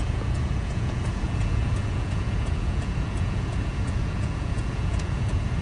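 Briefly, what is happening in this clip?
Steady low rumble.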